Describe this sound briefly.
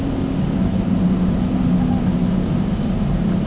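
Steady low rumble with a hiss over it, a constant background noise with no distinct events.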